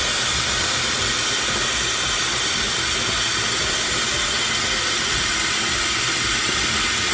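Tap water running steadily from a sink faucet into a plastic zip-lock bag as it fills.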